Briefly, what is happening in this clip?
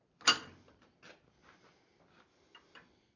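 Metal clicks and knocks as a small part is set in a brass filing vise and the post vise holding it is tightened by its handle.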